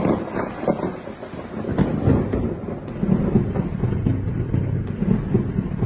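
Thunder from a tropical storm rumbling and crackling over steady rain. The sound drops out for an instant just at the start.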